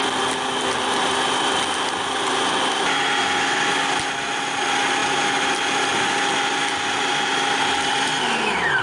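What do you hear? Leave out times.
Kenwood food processor motor whipping instant coffee, sugar and hot water into foam.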